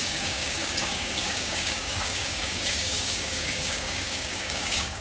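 Breadcrumb-coated fish frying over low heat: a steady sizzle, briefly louder near the end.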